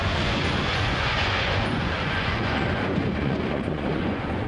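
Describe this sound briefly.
Jet engines of an Emirates Airbus A380 on the ground.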